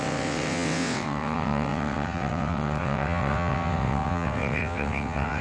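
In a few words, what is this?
race car engine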